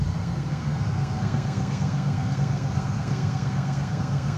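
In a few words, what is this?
machine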